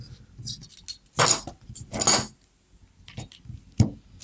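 Metal clinks and clatters of a brass lock cylinder and a pin tray being handled and set down on a rubber mat. There are two louder clatters in the middle and a single sharp click near the end.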